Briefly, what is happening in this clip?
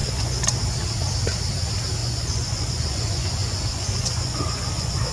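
Steady high-pitched chirring of an insect chorus (crickets or cicadas), over a low steady rumble of outdoor background noise, with a few faint ticks.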